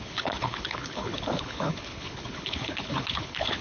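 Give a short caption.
A pug eating noodles from a hand, with wet chewing and lip-smacking in quick clusters of clicks.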